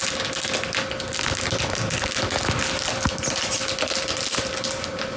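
Plastic snack wrapper being peeled and torn open by hand, a dense run of faint crinkles and crackles.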